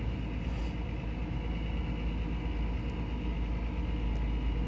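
Tractor engine running steadily at low speed, heard from inside the closed cab during cane loading: a deep, even drone that does not change.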